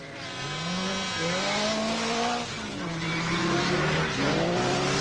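Autocross race car engines running hard, the revs climbing and dropping several times as the cars go past.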